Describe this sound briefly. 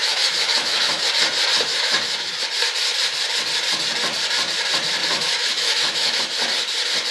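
Sandpaper rubbed by hand over a filler-coated duct plug, a steady run of quick back-and-forth scratching strokes.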